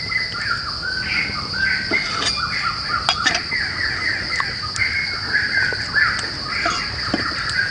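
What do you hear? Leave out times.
Birds calling in rapid, repeated short notes over a steady high-pitched whine from the surroundings.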